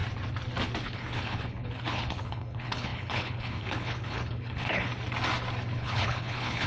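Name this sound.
plastic bag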